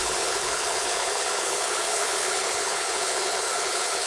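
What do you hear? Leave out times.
Cordless battery chainsaw cutting steadily through a tree trunk with a held whine that sags slightly under load.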